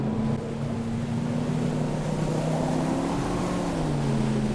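300 hp Mercury Racing outboard on a bass boat accelerating hard under full throttle. The engine note climbs for about three and a half seconds, then falls and steadies about four seconds in, over the rush of water and wind.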